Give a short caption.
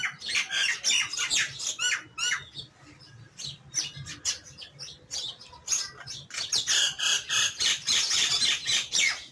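Common myna calling.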